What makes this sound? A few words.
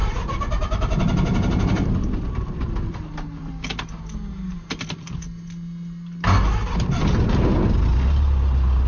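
aircraft engine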